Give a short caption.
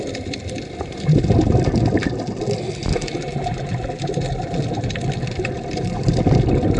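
Scuba divers' exhaled breath bubbling out of their regulators, heard underwater.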